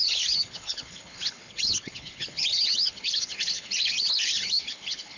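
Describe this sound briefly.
Wild duck calls: a fast, continuous run of high-pitched chirps and whistles in bursts, with short gaps between them.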